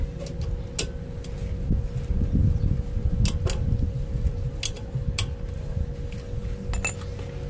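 Scattered sharp metal clicks of a small hand tool on the bolts of a motorcycle engine's oil filter cover, about six at uneven intervals. Under them is a low rumble and a faint steady hum.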